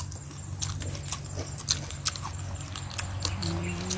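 Chewing and lip-smacking of people eating braised pork legs with their fingers: scattered short wet clicks and smacks over a steady low hum, with a brief hummed 'mm' near the end.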